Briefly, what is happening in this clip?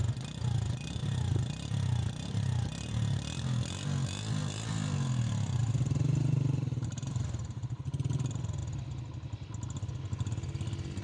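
Honda CD 70's small single-cylinder four-stroke engine running, heard at the exhaust, and revved repeatedly so that the pitch rises and falls with each blip of the throttle.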